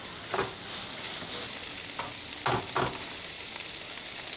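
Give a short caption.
Ground turkey, onions and peppers sizzling in a pan on a camp stove.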